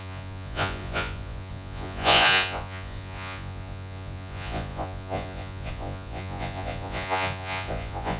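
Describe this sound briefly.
Wood and tools handled on a workbench.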